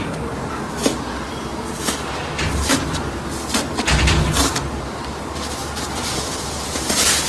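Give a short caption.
Fluffy white slime pressed and squeezed by hand, giving many small sharp clicks and crackling pops with a few soft low thuds.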